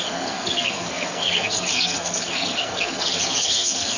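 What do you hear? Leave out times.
A flock of budgerigars chattering without pause, many short high chirps overlapping in a dense stream.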